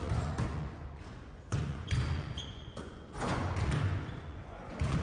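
Basketball bouncing on a hardwood gym floor: heavy thuds about every second and a half, echoing in the hall, with a couple of short high squeaks a little over one and a half seconds in.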